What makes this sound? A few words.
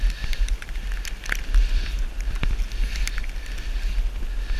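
snowboard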